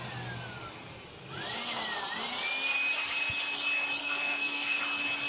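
Air blower blowing dust out of a pleated paper panel air filter: a loud rush of air with a high whine. The whine slides down and the air eases just after the start, then climbs back up about one and a half seconds in and runs steady.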